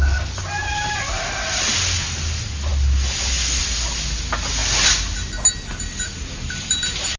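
A bundle of freshly cut grass rustling as it is carried through a cattle shed, with a few short fowl calls early on and a run of sharp knocks and clicks about five seconds in.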